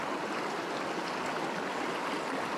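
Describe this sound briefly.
A small creek's water flowing, with a steady, even rush.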